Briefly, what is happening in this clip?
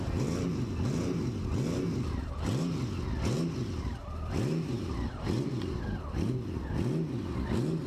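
A Honda Valkyrie's carburetted flat-six engine is being revved up and down over and over with the throttle, so it keeps running while its six carburettor float chambers refill after winter storage with the fuel tap closed.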